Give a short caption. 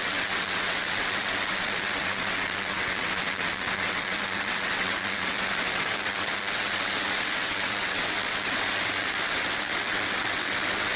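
Airflow rushing past the onboard camera of an FPV RC glider in flight: a loud, steady rush with a low steady hum beneath it. A faint high whistle rises and falls a few times.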